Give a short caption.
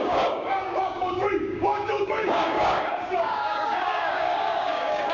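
A football team of young men yelling together in a loud, overlapping rallying roar.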